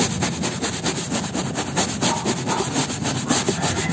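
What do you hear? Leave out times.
Stiff-bristled, wooden-backed scrub brush scrubbing a soapy fabric lanyard on a plastic board in quick, even back-and-forth strokes.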